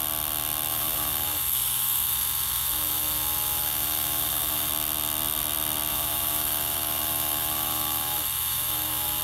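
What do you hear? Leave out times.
Pen-style rotary tattoo machine humming steadily as it runs on practice skin, its tone thinning briefly several times.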